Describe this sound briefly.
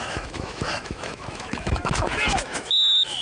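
American football practice play: a run of thuds from pads and helmets colliding, with players shouting.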